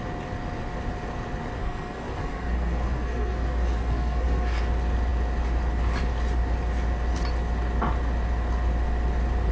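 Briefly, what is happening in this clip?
Chopsticks clicking and clinking against a pan and dishes during a meal, as scattered light ticks.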